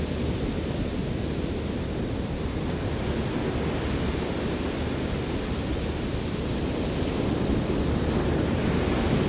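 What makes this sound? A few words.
ocean waves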